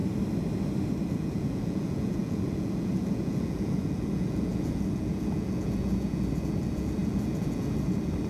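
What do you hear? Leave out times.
Steady cabin noise of an airliner descending on approach: a constant low rumble of engines and airflow with a steady hum.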